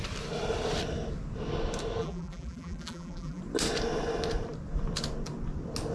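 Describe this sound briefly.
Scattered clicks and metallic clinks of hand tools and parts being handled, irregular and spread out, a few of them ringing briefly.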